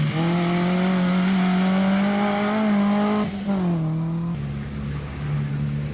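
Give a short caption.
Suzuki Jimny rally car's engine running hard at high revs on a gravel stage, its pitch climbing slowly.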